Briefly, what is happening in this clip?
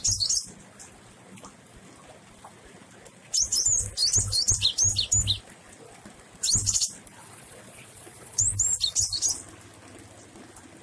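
A caged glatik wingko (pied triller) singing its 'jueh' calls with variations.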